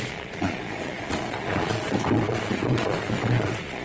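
Flour poured into a plastic bowl of wet dough mixture, then a plastic spatula stirring it, knocking softly against the bowl's side in a quick, uneven series about three times a second.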